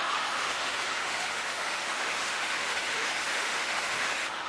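Studio audience applauding, a dense, steady burst of clapping that thins out near the end.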